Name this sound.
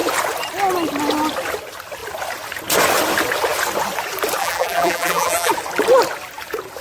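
water splashing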